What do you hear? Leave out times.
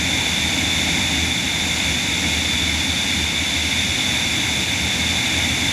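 In-flight sound of a de Havilland DHC-2 Beaver seaplane with a magniX magni500 electric motor, heard from a camera on the wing. Propeller and airflow make a steady rush with two constant high whining tones. There is no piston-engine clatter, since the plane flies on the electric motor.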